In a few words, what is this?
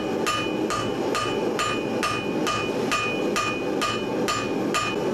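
hammer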